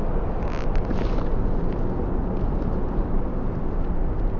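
Wind buffeting the body-worn camera's microphone, a steady low rumble, with a faint brief rustle of the landing net being handled about a second in.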